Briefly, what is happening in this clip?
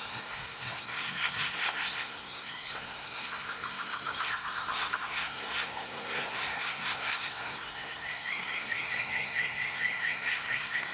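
Birds calling and chirping over a steady high insect drone: repeated rapid trilled calls, short calls and scattered clicks, like a forest dawn chorus.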